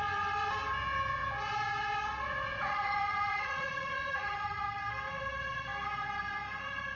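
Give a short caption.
Two-tone emergency-vehicle sirens (German 'Martinshorn') of fire-brigade vehicles driving off.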